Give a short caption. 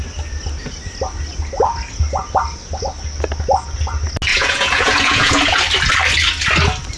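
Water gurgling and splashing as an empty plastic bottle is rinsed in a plastic drum of water: dunked under, filling with bubbling gurgles, and poured back out.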